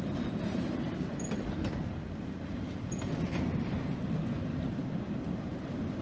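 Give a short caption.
Freight train of empty flatcars rolling steadily past: a continuous rumble of steel wheels on the rails, broken by irregular clicks as the wheels cross rail joints.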